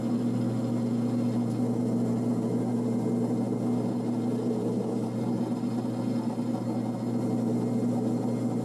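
Grizzly G4000 9x20 metal lathe running at a steady speed, its motor and drive giving an even hum as the chuck spins.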